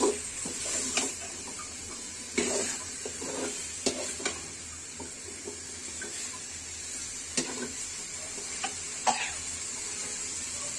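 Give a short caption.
Steel spoon scraping and knocking against a metal karahi as chicken pieces are stirred and browned in spiced oil, with steady sizzling of the frying underneath.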